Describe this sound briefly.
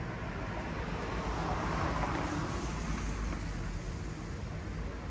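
City street traffic: two vehicles pass one after the other.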